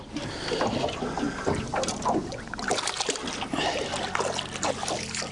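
Lake water splashing and trickling at the side of a small boat as a perch is released by hand back into the water, with a low steady hum underneath.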